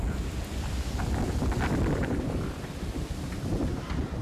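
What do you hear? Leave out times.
Loud, steady storm-at-sea noise: strong wind and breaking waves, from a rough-sea background track laid in during editing.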